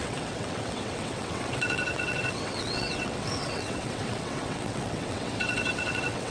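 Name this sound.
rain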